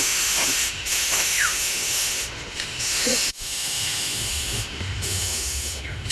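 Aerosol can of tuf-kote cavity wax spraying through its thin extension straw: a steady hiss broken by a few short pauses.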